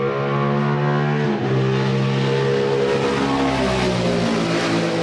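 Suzuki engine of a Segale Suzuki classic racing motorcycle running steadily at a fast idle, its pitch easing down near the end.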